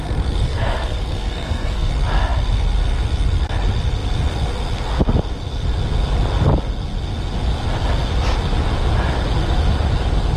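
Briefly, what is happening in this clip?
Wind rushing over the camera microphone as a road bike rides at speed on a wet road: a steady, loud, low rumble with a few small knocks.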